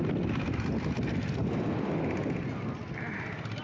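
Rushing, buffeting wind on the camera microphone as a chain-swing ride spins at speed, easing slightly near the end.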